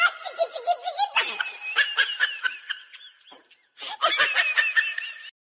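Laughter traded between a bottlenose dolphin and people: squeaky, chattering laugh-like calls with clicks and short whistles, mixed with human laughter, in two spells with a short pause between.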